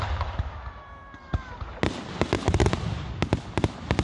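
Fireworks display: sharp bangs of bursting shells, a brief high whistle with a slightly falling pitch about a second in, then a dense run of rapid cracks and bangs from about two seconds in.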